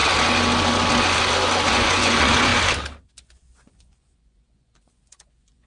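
Drilling machine spindle running a number 25 drill bit through a 3/8-inch indexing plate, drilling the tap hole for a 10-24 set screw. It runs steadily with a constant hum and whine, then stops abruptly about three seconds in, leaving a few faint light clicks.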